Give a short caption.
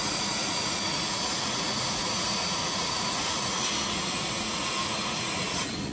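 Handheld circular saw running and cutting through MDF board, its whine shifting in pitch as it cuts.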